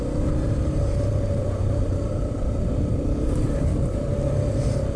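Yamaha trail bike's single-cylinder four-stroke engine running steadily at low revs as it rides a rough grass track, heard close up from the rider's own bike.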